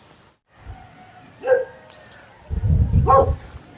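A dog barks twice, a short bark near the middle and another about a second and a half later, over a low rumble.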